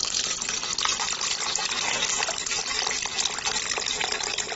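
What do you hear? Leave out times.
Coconut milk (boiled shredded coconut and water) poured from a saucepan through a cheesecloth-lined strainer into a glass bowl: a faint, steady stream of liquid splashing, with small crackles.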